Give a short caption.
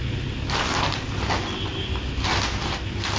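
Soft rustling of a cotton saree being handled, folded and moved on a cloth-covered surface.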